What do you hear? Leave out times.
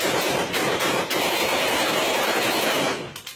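Rifle gunfire.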